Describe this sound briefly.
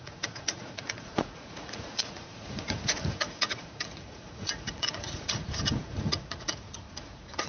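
Metal clicks and clinks of rear brake pads and their spring clips being worked loose from the caliper carrier and handled, coming irregularly. The sharpest clink.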